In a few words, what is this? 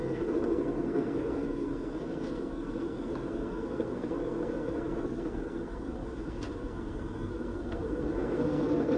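drill press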